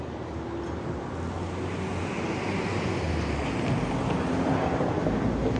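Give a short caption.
Street noise: traffic running.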